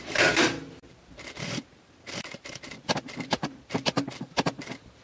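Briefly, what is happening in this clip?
Industrial sewing machine stitching bias binding around the edge of a fabric piece.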